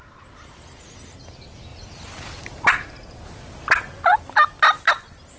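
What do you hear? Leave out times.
Wild turkey yelping.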